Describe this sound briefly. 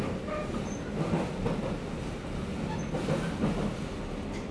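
JR 189-series electric train heard from inside the passenger car while running: a steady rumble of wheels and bogies on the track. Clickety-clack from the wheels passing over rail joints comes in several short runs.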